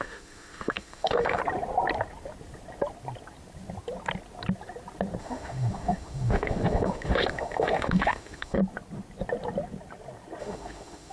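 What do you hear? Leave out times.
Water splashing, sloshing and gurgling as a bull terrier swims and paddles, heard at and under the surface by a camera dipping in and out of the water. The splashes come irregularly, in bursts.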